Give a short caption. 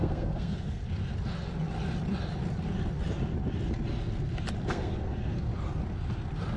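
Steady low rumble of wind and road noise on a racing bicycle's camera microphone while climbing, with a few brief sharp clicks.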